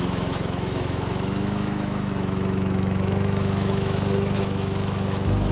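Gasoline engine of a remote-control crawler lawn mower running at a steady pitch as the tracked mower drives and cuts through tall grass.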